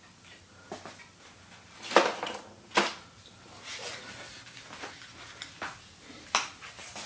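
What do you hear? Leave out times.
Handling noise as someone moves things among tools: a faint low hum with about six separate sharp clicks and knocks.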